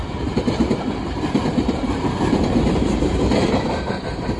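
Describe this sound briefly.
Aluminum coal gondolas of a freight train rolling past close by: a steady rumble of steel wheels on rail.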